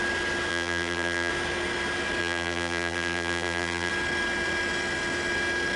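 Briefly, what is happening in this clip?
UH-60 Black Hawk helicopter in cruise flight, heard from inside the cabin: its two turboshaft engines and rotor drive give a loud, steady rushing noise with a constant high whine over it.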